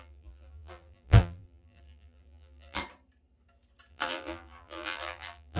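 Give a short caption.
Hands working cables and a metal hard-drive cage in a server chassis.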